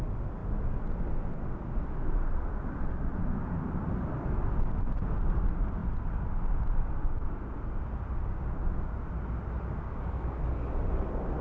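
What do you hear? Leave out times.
Jet engines of a United Airlines Boeing 777-200 making a loud, low, unpitched rumble that swells and eases a little.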